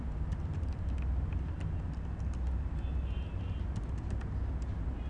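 Computer keyboard keys clicking in an irregular run as text is typed, over a steady low hum.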